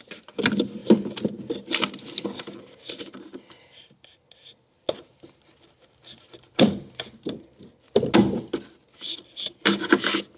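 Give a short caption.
Hands working plastic wiring-harness and fuel-injector electrical connectors loose on a Toyota 4.7 V8: irregular clicks, taps and small rattles in scattered bursts with quiet between them.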